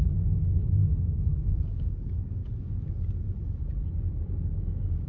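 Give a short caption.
Car's engine and tyre noise heard from inside the cabin while driving on snow-covered roads: a steady low rumble, with a few brief knocks.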